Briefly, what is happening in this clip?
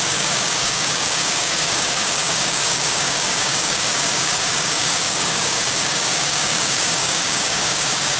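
Steady static hiss from the eagle cam's livestream audio, even and unchanging, strongest in the high treble.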